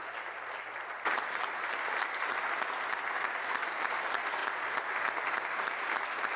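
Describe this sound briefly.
A chamber full of legislators clapping.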